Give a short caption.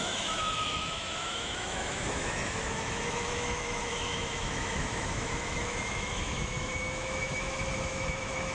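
Electric go-kart driven hard on an indoor track, heard from onboard: the motor's whine rises and falls with speed through the corners over a steady rush of tyre and wind noise.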